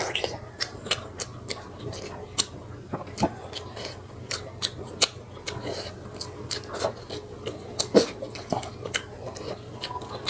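Close-miked eating sounds of someone chewing soft snakehead fish, with many short, irregular mouth clicks and smacks throughout.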